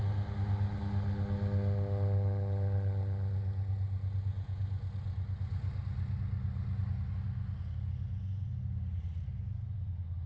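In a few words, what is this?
aircraft engine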